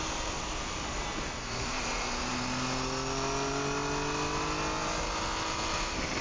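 Triumph Tiger 1200's three-cylinder engine pulling on the road, heard from the bike over heavy wind rush. Its pitch climbs steadily from about two seconds in, then drops back slightly about six seconds in.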